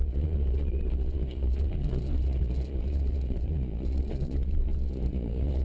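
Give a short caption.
Jeep engine running at low revs as the Jeep crawls over rocks in low range, a steady low rumble heard through the body.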